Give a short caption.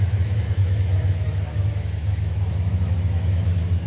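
Diesel engines of racing trucks running as the trucks pass along the circuit, a steady low drone.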